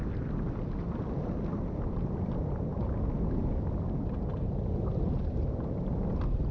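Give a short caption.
Strong wind buffeting the microphone: a loud, steady, low rumbling roar on open water from a rowboat.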